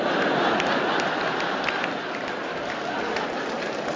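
A large theatre audience applauding and laughing. It breaks out suddenly, with dense clapping, and eases off slightly toward the end.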